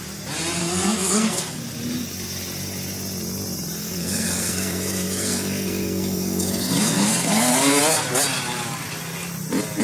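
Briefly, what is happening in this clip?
Dirt bike engine revving up and down as the bike rides a dirt track, with repeated rising pitch sweeps as the rider opens the throttle.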